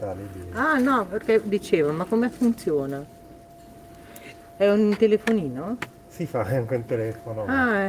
Cardano Street, Pavia, Italy - woman stealing the recorder...
this is more a socially-oriented testimony than a field recording. Might be off-topic but worth the case to post it here, as representative of social environment. Originally intended to record sounds of the street, the recorder was put on a window sill at ground floor. I was standing few meters away. An old woman passes by and intentionally puts the recorder in her pocket. When asked to give it back she justified with meaningless responses "is it a phone?" " ah... interesting thing" and heads away qietly. I was intentionally keeping quiet to understand her reactions.